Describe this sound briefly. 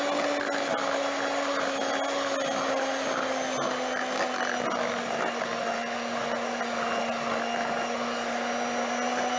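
Electric hand mixer running steadily, its beaters whirring through thick cake batter in a glass bowl.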